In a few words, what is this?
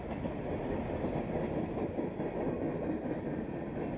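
freight train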